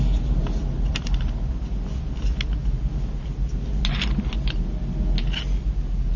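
Steel Wera 1/2-inch drive sockets clinking and clicking as they are handled and set down, with their plastic hangers clacking; a quick cluster of clinks about halfway through is the loudest.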